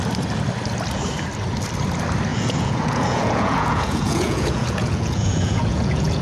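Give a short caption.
Water trickling and gurgling steadily along a curb gutter as a clogged drain clears.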